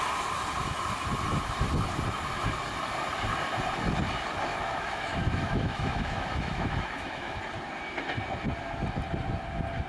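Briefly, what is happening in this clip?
Indian Railways WAG-7 electric locomotive sounding its air horn.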